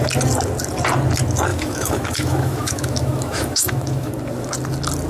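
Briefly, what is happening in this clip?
Close-miked chewing and biting of boiled frog, with many short sharp crunches of small bones and wet mouth sounds.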